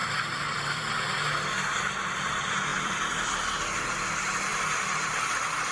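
Jeep Cherokee on steel cage wheels instead of tyres, its engine running steadily under a loud, even rushing noise.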